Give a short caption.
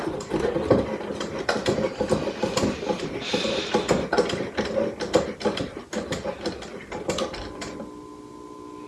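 Quick clicking and rattling from the clock mechanism of a 1959 General Electric C-435A tube clock radio as its setting knob is turned and the hands spin round.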